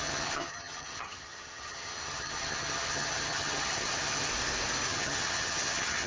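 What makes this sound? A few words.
frying food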